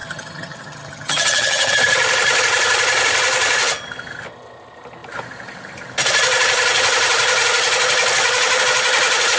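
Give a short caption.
Bimetal hole saw, 2 1/8 inch, turning in a drill press and cutting through mild-steel rectangular tubing. It makes a loud, harsh cutting noise in three spells.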